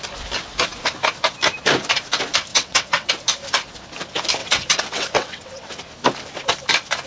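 Irregular crackling and snapping of dry ivy stems and twigs being pulled up and broken, dense at first and then sparser, with a few heavier knocks of a mattock digging into the soil.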